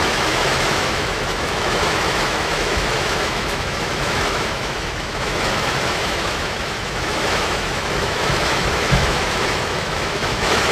workum, het zool: marina, berth h - the city, the country & me: marina, aboard a sailing yacht
rain hits the tarp, radio traffic on channel 73
the city, the country & me: july 18, 2009